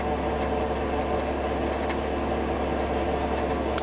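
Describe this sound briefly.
Tow truck engine running steadily at a constant speed, powering the winch as it pulls a rolled pickup up an embankment.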